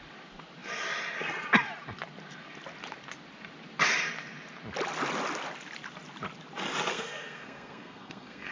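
Water splashing and sloshing in several bursts over a steady water-noise background, with a sharp knock just under one and a half seconds in.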